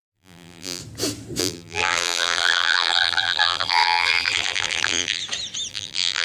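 Three short breathy puffs, then a loud burst of laughter from what sounds like several people, which goes on for the rest of the time.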